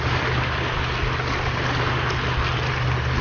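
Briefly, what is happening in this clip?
Steady rush of moving water around a kayak, with wind on the microphone, over a constant low hum.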